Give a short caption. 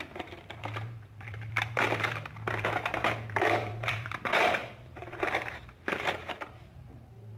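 Carded Hot Wheels blister packs being handled and shuffled.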